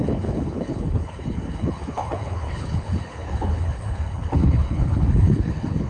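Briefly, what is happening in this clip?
Train running along the track, heard from on board: a continuous low rumble of the wheels with irregular clattering.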